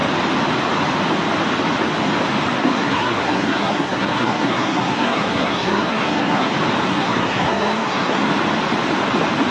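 Floodwater rushing down a narrow street in a fast, muddy torrent: a steady, unbroken roar of water.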